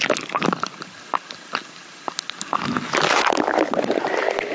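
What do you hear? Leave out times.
Seawater splashing and sloshing around a camera being dunked under and lifted out, with muffled gurgling and many sharp clicks and knocks against the microphone.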